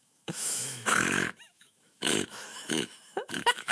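Several bursts of a man's helpless, pig-like laughter. The first and longest starts about half a second in, and shorter ones follow.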